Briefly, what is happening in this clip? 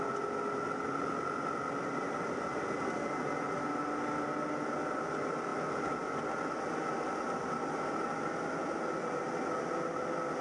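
Inside the cabin of a BMW E90 325i race car at full throttle: its straight-six engine running hard.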